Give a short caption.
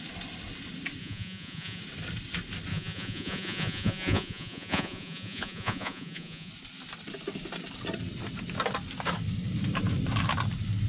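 Hot dogs sizzling steadily in a cast iron frying pan.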